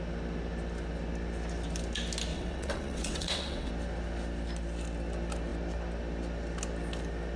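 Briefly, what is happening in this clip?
Hand work on a car's serpentine belt and its tensioner with a half-inch ratchet.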